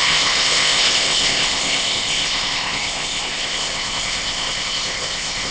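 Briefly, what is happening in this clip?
Hot-air rework station blowing, a faint steady hiss of hot air aimed at a motherboard MOSFET to desolder it.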